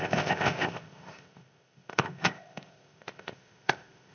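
Food processor motor running, blending mango and yogurt, then stopping about a second in. After it, a few sharp clicks and knocks.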